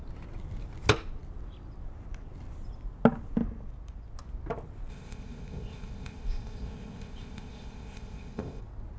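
Pruning snips cutting through succulent stems: a few sharp snaps, the loudest about half a second in and more around two and a half to four and a half seconds in, with softer clicks between as the plant is taken apart.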